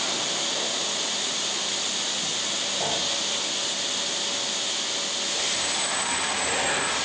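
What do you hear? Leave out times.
Robotic weld-grinding cell running.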